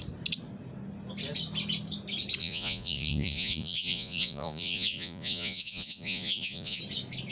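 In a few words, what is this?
lovebird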